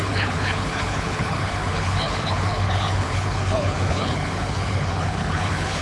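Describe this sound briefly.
A vehicle engine idling steadily, a constant low hum, with faint voices talking in the background.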